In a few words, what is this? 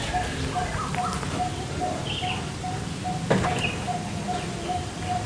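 bird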